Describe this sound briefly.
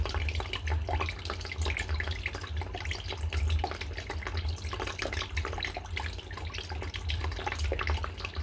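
Small tabletop water feature running: a thin stream of water trickling and splashing into its little pool, with a low hum underneath.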